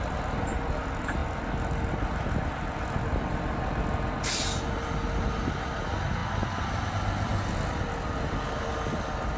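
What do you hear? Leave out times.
Diesel power pack of a Mammoet self-propelled trailer running with a steady low hum and a whine from its drive.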